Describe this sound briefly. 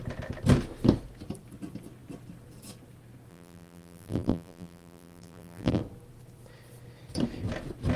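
A plastic scraper scraping and picking sticker residue off the painted top plate of a Pioneer DJM-400 mixer, in short irregular scratches and clicks.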